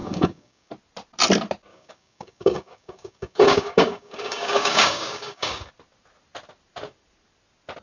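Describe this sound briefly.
Sharp clicks and knocks of scooter parts being handled during disassembly.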